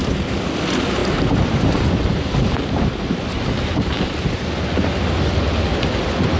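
Wind buffeting the microphone in a steady low rumble, with a few faint clicks from handling the rod and reel.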